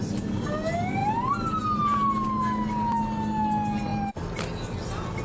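Steady running noise of a vehicle on the road, heard from inside the cabin. Over it a single tone rises for about half a second and then slowly falls for about three seconds. The sound cuts out for an instant two thirds of the way through.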